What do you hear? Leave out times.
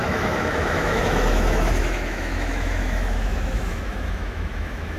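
A road vehicle passing along the street.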